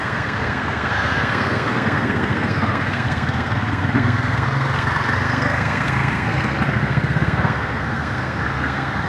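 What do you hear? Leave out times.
Road traffic.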